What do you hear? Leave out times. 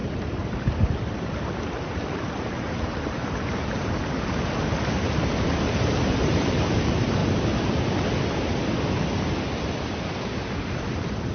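Ocean surf washing up over a shallow sandy beach.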